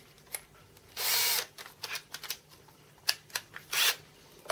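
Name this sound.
cordless drill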